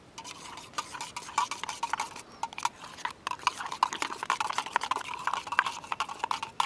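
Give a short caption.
A metal spoon stirring a drink in a metal camping mug, clinking rapidly and repeatedly against the sides with a light ringing.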